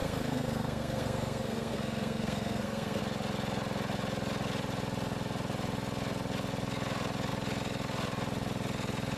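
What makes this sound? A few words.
lawn tractor engine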